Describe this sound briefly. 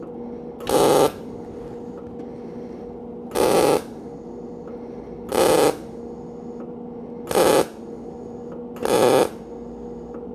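Eastwood MIG 135 welder stitch-welding a butt seam in 20-gauge steel sheet.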